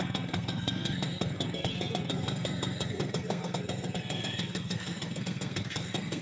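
TVS 50 moped's small single-cylinder two-stroke engine idling with a rapid, even beat.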